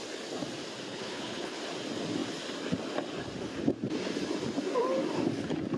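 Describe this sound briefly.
Loaded plastic sled being towed over snow, its bottom scraping and hissing steadily, with the crunch of footsteps in snow.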